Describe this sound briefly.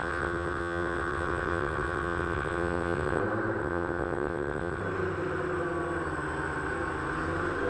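DJI Phantom quadcopter's motors and propellers buzzing steadily, heard close up from the camera on board, their pitch swaying up and down as it manoeuvres.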